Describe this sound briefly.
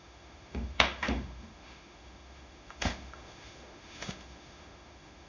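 A few short, quiet taps and rustles as a cat standing on its hind legs paws at a person's hand and is patted on the head.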